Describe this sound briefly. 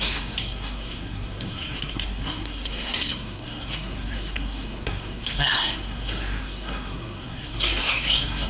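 Close-miked chewing of cooked bamboo shoot: a dense run of small wet crackles and clicks, with a few louder bites scattered through.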